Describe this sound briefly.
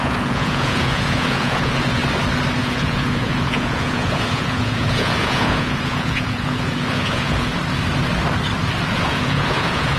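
Small lake waves lapping along a flooded grassy shoreline, with wind on the microphone and a steady low drone underneath.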